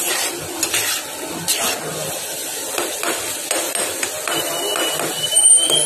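Steel spoon stirring and scraping a thick fish masala in a frying pan, giving irregular clinks and knocks of metal on the pan.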